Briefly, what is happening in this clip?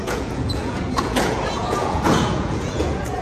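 Squash rally.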